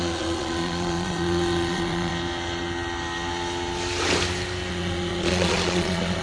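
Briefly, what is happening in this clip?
25 hp outboard motor on a small rigid inflatable boat running at full throttle.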